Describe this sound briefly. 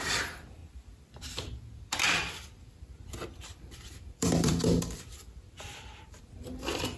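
Small plastic toy pieces clicking and knocking as they are picked up and set down.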